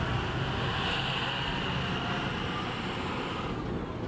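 Steady low rumble of vehicle engines running, with road traffic noise.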